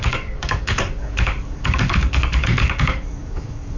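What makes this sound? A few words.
computer keyboard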